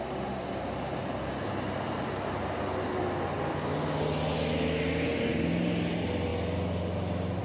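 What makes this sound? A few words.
road traffic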